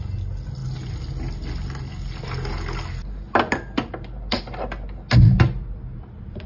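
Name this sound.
water pouring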